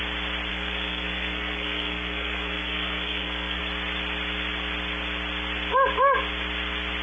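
Two short hoots in quick succession from distant Great Horned Owls about five and a half seconds in, heard through heavily amplified, distorted audio with a steady hiss and electrical hum.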